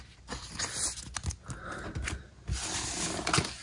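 Pokémon trading cards being handled and set down on a desk: faint soft taps and paper-like rustles, with a few sharp little clicks.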